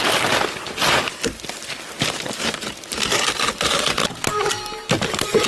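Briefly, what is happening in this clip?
Black plastic sheeting rustling and crinkling as it is pulled and spread over a dugout's plank roof.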